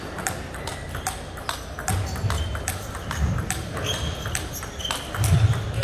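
Table tennis balls clicking off paddles and tables in a quick, irregular patter as rallies at several tables overlap. Low thumps sound underneath, the loudest near the end.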